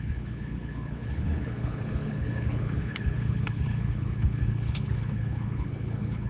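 A low, steady rumble with a faint, steady high whine running through it, and a few light clicks.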